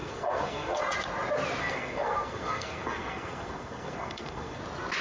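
Cats eating food from a small plastic tub: scattered chewing and clicking sounds, with a short, sharp noisy burst about five seconds in.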